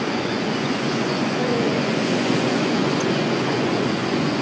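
Steady outdoor background noise: an even, constant rush with no distinct events.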